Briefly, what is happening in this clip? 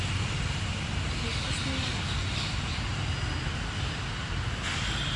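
Steady low rumble of road traffic, with faint snatches of distant voices now and then.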